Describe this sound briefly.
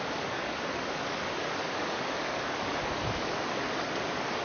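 Strong wind rushing through the leafy forest canopy, a steady surf-like rush of moving leaves and branches.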